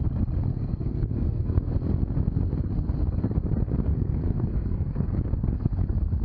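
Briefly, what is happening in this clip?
2004 BMW R1200GS flat-twin engine running under way, heard from on the bike, its pitch rising and falling a few times as the revs change through the bends. Road and wind noise fill in underneath.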